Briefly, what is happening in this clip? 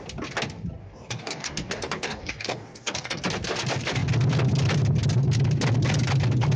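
Hail and heavy rain pelting a car's roof and windshield, heard from inside the cabin as a dense, continuous clatter of impacts. A low rumble swells and fades a few times underneath.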